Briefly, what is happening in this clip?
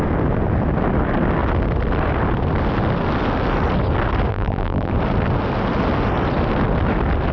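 Loud, steady wind buffeting on the microphone of a camera mounted on a hang glider in flight.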